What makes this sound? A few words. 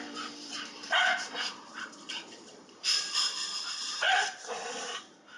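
dog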